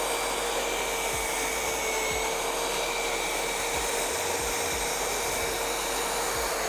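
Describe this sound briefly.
Evotools One Epto 18V cordless wet-dry vacuum spinning up.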